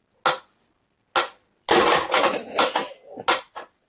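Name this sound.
metronome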